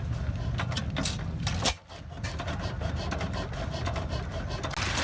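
Antique single-cylinder stationary gas engine with large flywheels running steadily, with a few sharp knocks in the first two seconds. The sound drops out briefly about two seconds in.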